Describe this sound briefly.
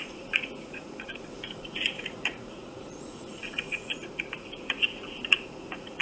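Computer keyboard typing heard faintly over a phone line: irregular clicks, now single, now in quick runs, with a thin steady hum beneath.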